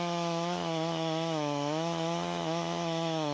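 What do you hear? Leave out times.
Husqvarna 395 clone chainsaw, a two-stroke, idling.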